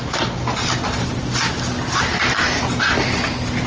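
A deck of playing cards being overhand shuffled by hand: a string of faint, irregular soft clicks and taps as small packets of cards drop from one hand onto the other.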